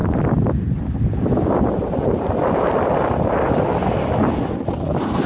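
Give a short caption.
Wind buffeting the microphone over the rushing scrape of skis sliding on packed snow during a downhill run.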